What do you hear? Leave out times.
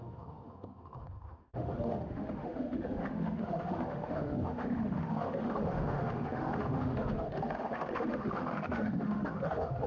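Underwater bubbling and gurgling of a diver's exhaled air.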